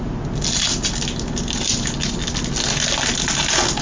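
Foil wrapper of a Bowman Draft baseball card pack crinkling as it is picked up and pulled open by gloved hands. The crinkling starts about half a second in and goes on irregularly, with one sharp crackle near the two-second mark.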